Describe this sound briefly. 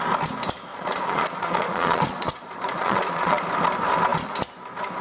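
1914 Economy Model D single-cylinder hit-and-miss engine running: a fast, even clatter of mechanical clicks.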